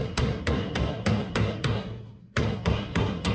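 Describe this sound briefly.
Hammer blows on a hand impact driver set on a rusted body screw, striking to shock it loose.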